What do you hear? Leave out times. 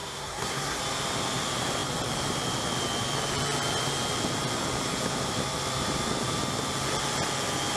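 Syma X8C quadcopter's brushed motors and propellers whining steadily in flight, picked up by the on-board camera's microphone over a rushing hiss.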